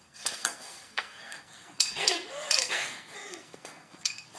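Scattered sharp knocks and clatters of objects being hit and knocked about during horseplay, with a short vocal sound about two seconds in.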